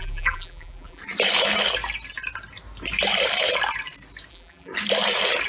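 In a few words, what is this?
water splashing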